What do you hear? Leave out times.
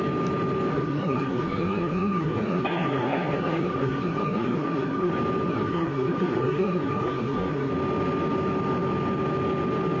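Steady cabin roar of a CRJ-200 regional jet in flight, from its rear-mounted General Electric CF34 turbofans and the airflow, with two steady whining tones over it.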